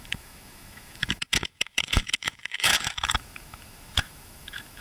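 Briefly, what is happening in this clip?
Underwater camera housing knocking and scraping as the camera shifts and tips over on the rocky lake bottom.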